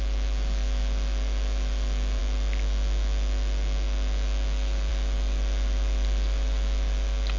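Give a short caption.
Steady low electrical mains hum with a row of evenly spaced higher tones above it, unchanging throughout.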